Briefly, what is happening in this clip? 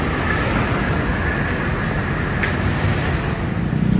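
City buses running and pulling away over steady traffic noise.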